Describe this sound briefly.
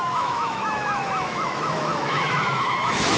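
Police car sirens.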